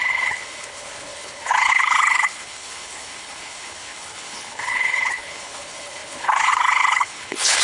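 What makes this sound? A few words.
frog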